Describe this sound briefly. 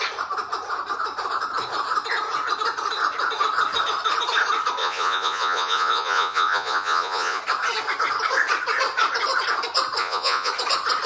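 Chukar partridges giving their continuous rapid chattering call, the low busy chatter known as hıngırma.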